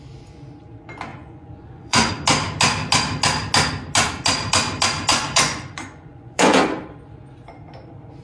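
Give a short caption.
Hammer striking a dull chisel set against the tabs of a 1975 Briggs & Stratton 5 HP engine's starter clutch, knocking the clutch loose so it can be unscrewed. The blows are sharp metal-on-metal impacts.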